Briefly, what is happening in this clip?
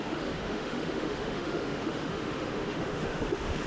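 Steady rush of moving water, with wind on the microphone and a few brief knocks or splashes.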